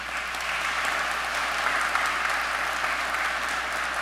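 Congregation applauding: a dense clapping that swells over the first two seconds and then holds steady.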